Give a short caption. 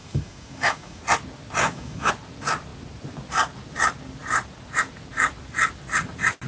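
Scissors cutting through fabric.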